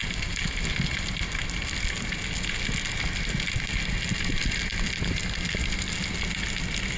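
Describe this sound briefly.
Underwater reef crackle: a dense, steady field of tiny clicks of the kind made by snapping shrimp, picked up through a camera housing on a rocky seabed.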